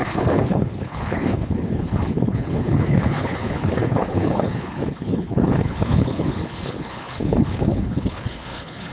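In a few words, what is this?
semi truck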